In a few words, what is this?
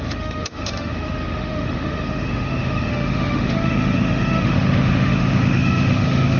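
freight train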